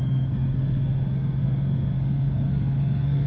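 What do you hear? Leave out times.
Touring motorcycle's engine running steadily at road speed with a constant drone and road and wind noise underneath.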